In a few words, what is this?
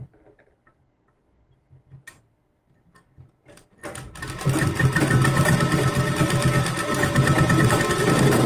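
sewing machine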